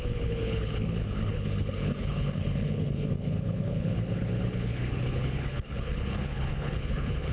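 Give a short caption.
BMW R1200 boxer-twin motorcycle engine running under way, its revs rising and falling through the bends, with steady wind rush over the microphone.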